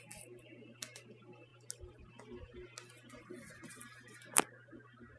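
Scattered clicks and knocks from a smartphone being handled, the sharpest about four seconds in, over a steady low hum.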